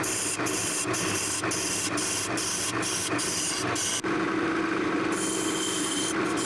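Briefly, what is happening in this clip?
Wood lathe running with a turning chisel cutting into a spinning apple wood lid, a hissing cut over the motor's steady hum.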